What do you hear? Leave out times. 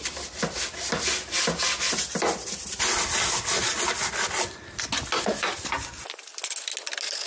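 A stiff hand brush scrubbing dirt off a petrol lawnmower's deck in quick, irregular strokes.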